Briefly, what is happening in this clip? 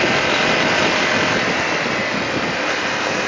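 Honda CRF250L single-cylinder engine running under way at a steady cruise, with the rush of wind and gravel road noise.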